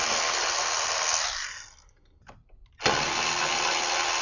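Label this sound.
power ratchet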